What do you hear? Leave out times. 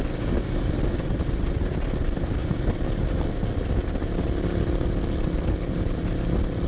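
Harley-Davidson Ultra Limited's Milwaukee-Eight 114 V-twin running steadily while riding along at a constant pace, with a heavy low rumble under it.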